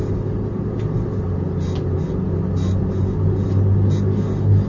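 Steady low electrical hum of a quiet room, with a few faint short puffs of breath as a man draws on a cigarette and exhales smoke.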